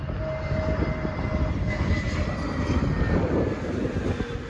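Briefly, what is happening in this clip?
Jet airliner passing low overhead on approach to land.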